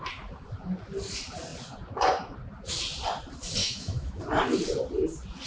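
Rustling and light clatter of art supplies being handled and moved about on a table: a string of short scrapes and rustles of paper and packaging, with the loudest knock a little over one and a half seconds in.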